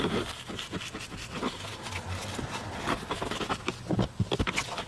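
Dry leaves packed in a car's cabin air filter crackling and crunching as the filter is squeezed and scraped with a flathead screwdriver: an irregular run of small clicks and scratches.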